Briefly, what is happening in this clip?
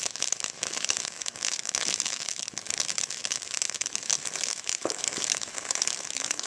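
Ground fountain firework spraying sparks: a continuous dense, rapid crackle over a high hiss.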